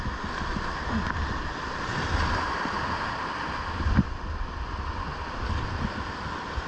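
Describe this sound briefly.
Whitewater rapids rushing steadily.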